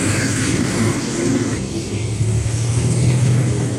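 Heavy articulated truck's diesel engine running as the tractor unit and tipper trailer drive by, with an abrupt change about two seconds in to a steadier, deeper engine drone.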